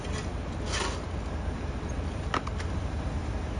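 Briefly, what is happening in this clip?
A steady low street rumble of idling vehicles, with a few sharp metallic clinks and scrapes as a firefighter's hand tool pokes through a pile of burnt garbage debris on the pavement.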